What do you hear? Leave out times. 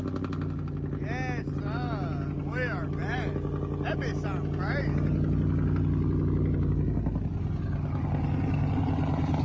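Dodge Challenger Scat Pack's 392 Hemi V8 idling steadily.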